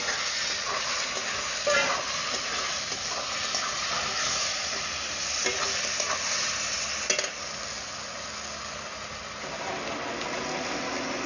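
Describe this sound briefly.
Onion and masala paste frying and sizzling in a metal kadai while a metal spatula stirs and scrapes the pan, with scattered clicks of spatula on metal.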